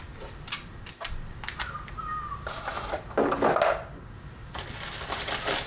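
Light handling noises of unpacking: a few faint clicks and rustles as a laptop AC adapter and its cord are moved and set down on the table, with one louder brief rustle and knock about three seconds in.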